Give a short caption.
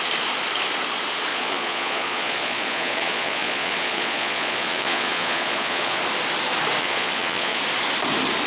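Floodwater from an overflowing river rushing steadily over a concrete bank and across paved ground.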